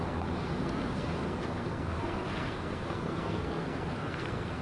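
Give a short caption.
Motorboat engine running with a steady low hum, with some wind noise on the microphone.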